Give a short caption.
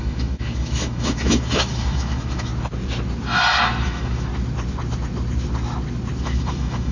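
Grooming scissors snipping fur around a dog's paw pads.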